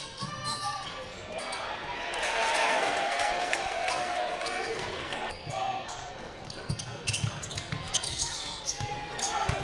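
Basketball game in a gym: spectators' voices swell about one and a half seconds in and hold for a few seconds, then a basketball dribbles on the hardwood floor in a quick run of thuds, about two or three a second, near the end.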